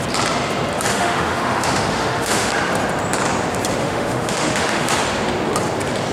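Badminton rally: sharp strikes of rackets on the shuttlecock and players' footfalls on the court, coming every half second to a second, over a steady murmur of spectators in a large hall.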